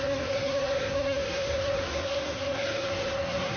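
Steady hum of a kitchen appliance: a single unwavering tone over even fan-like hiss.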